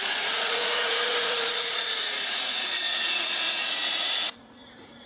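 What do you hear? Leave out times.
Angle grinder cutting through a crumpled sheet-steel car body panel.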